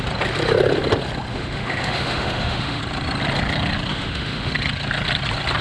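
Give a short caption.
Mercury 25 hp tiller outboard motor idling in the water with a low rumble.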